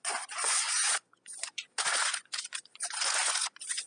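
Cardboard shipping box being torn open by hand, with three main rough ripping, scraping bursts and shorter crackles between them.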